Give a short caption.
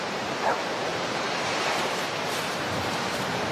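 Steady wash of ocean surf on a beach.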